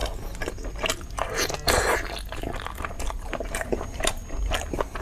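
Close-miked mouth sounds of a man biting into and chewing a chunk of stewed beef with tendon and skin: a steady run of irregular smacks and clicks.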